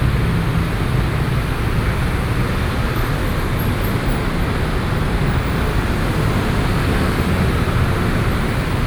Minquan W. Rd., Taipei City - walking on the Road
walking on the Road, Traffic Sound, Environmental sounds
Binaural recordings
Zhongshan District, Taipei City, Taiwan